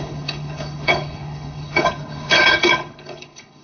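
Metal frying pan knocking and clinking on a gas stove's burner grate, with a quick run of sharp clinks about two and a half seconds in. Near the end there is one sharp click as the stove's control knob is turned.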